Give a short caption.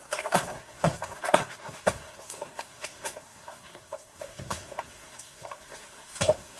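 Knives shaving wood as canoe paddles are carved by hand.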